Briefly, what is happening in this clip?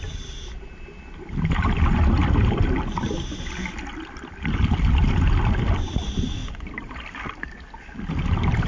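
Underwater recording of a scuba diver breathing through a regulator.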